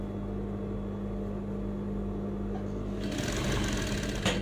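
Industrial sewing machine with its motor humming steadily between seams, then running a short burst of stitching about three seconds in that lasts roughly a second, followed by a sharp click.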